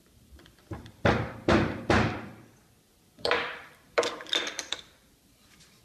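Wooden knocks and thuds in two clusters: four sharp knocks between about a half and two seconds in, then a looser run of smaller knocks from about three to four and a half seconds in. They come from a split chestnut log and its wooden centring rings being handled against a wooden workbench.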